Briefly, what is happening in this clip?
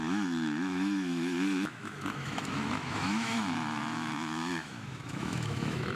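Enduro motorcycles ridden hard on a dirt special test, engines revving up and down through the gears as they pass, several bikes in turn.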